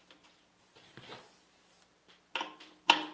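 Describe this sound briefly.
Handling noise of a coaxial cable's TNC connector being screwed onto a port on a microwave radio unit: several short clicks and rustles of cable and metal.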